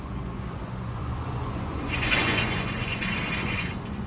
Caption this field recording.
Traffic sound, The train runs through, Next to the tracks, in the railroad crossing, Bird sound, Zoom H2n MS+XY +Spatial audio